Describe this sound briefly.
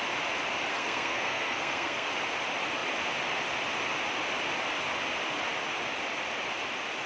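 Steady rushing hiss, even in level throughout, with no distinct knocks, calls or voices.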